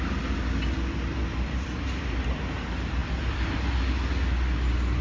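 Steady street-traffic rumble: a constant low drone with an even hiss over it.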